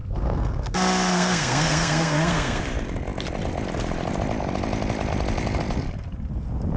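Stihl chainsaw throttling up suddenly about half a second in, its pitch dipping and wavering as it bogs under load cutting through a locust limb, then cutting off near the end. Low wind buffeting on the microphone before and after the cut.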